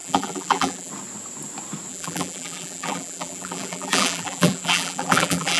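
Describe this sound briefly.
Plastic access panel being fitted back onto the underside of a laptop by hand: scattered faint clicks and taps of plastic on plastic.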